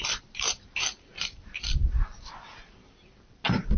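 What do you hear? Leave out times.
Hand-twisted salt and pepper mills grinding.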